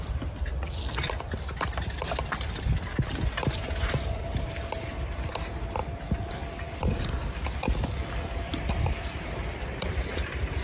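Irregular clicks and knocks of a phone camera rattling on a bicycle rolling along a paved road, over a low wind rumble on the microphone. A faint steady tone sounds through the middle stretch.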